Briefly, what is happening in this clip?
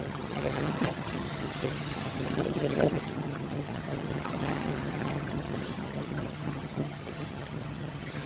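Wind buffeting the microphone over the wash of choppy sea against a small boat's hull, with a few brief louder slaps.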